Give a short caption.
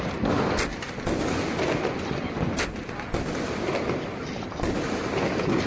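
Aerial fireworks bursting overhead.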